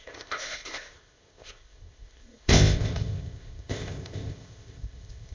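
A single loud, sudden thud about three seconds in that dies away over a second or so, followed by a few lighter knocks and clicks.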